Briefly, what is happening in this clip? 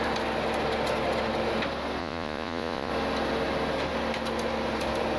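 Truck engine running steadily at an even speed, a constant hum.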